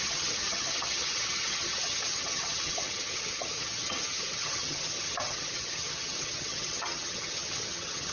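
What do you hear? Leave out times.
Chopped onion, green bell pepper and tomato sizzling steadily in a frying pan while being stirred with a wooden spoon, with occasional short sharp knocks.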